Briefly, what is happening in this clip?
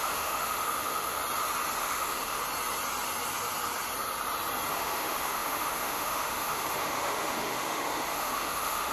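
Hand-held hair dryer running steadily, blowing hot air onto a split air conditioner's iced-up evaporator coil to melt the ice.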